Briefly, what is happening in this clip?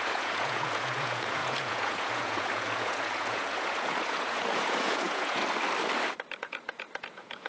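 Glacial meltwater stream running fast over ice and rock, a steady rush with a few louder splashes.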